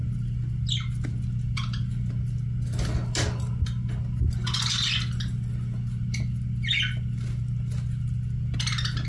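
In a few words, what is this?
budgerigar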